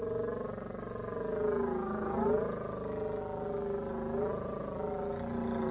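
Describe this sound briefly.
Vermeulen flute, a straight-blown slide flute, playing two long, rough-edged tones. The first swells and slowly sinks in pitch.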